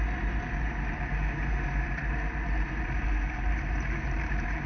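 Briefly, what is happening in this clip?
Kubota zero-turn mower with a 54-inch deck running steadily while mowing grass: an even, unbroken engine drone with a heavy low rumble.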